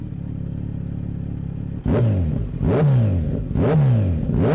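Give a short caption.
Kawasaki Z900's inline four-cylinder engine breathing through a Yoshimura slip-on exhaust with the dB killer removed. It idles.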